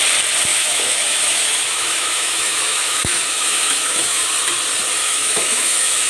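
Raw chicken pieces sizzling in hot oil in an aluminium pressure cooker, a loud steady hiss, while a spoon stirs them. There is one sharp knock about three seconds in.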